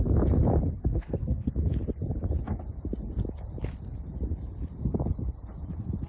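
Wind buffeting the microphone, with irregular crunching steps on roadside gravel and grass.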